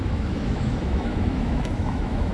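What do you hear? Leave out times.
Steady low rumble of city traffic, swelling and easing slightly.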